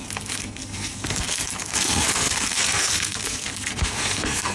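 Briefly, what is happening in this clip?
Clear plastic roasting bag crinkling in irregular rustles as gloved hands open it and fill it with chunks of potato and meat.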